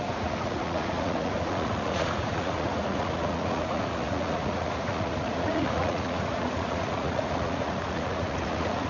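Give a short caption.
Mountain stream rushing over rocks: a steady, even rush of water.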